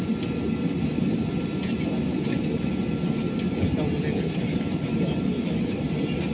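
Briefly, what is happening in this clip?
Airliner cabin noise while taxiing: the engines running at low power as a steady low rumble, with a thin steady whine and a few faint clicks.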